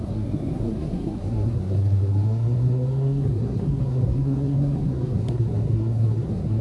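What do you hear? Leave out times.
A BMW's engine and road noise heard inside the cabin as the car accelerates along the road.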